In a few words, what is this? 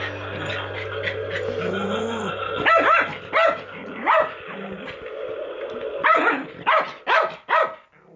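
dog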